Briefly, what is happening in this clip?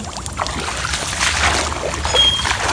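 Irregular swishing and splashing from wading through tall wet grass and shallow swamp water, with a mesh hand net being pushed through the water and vegetation.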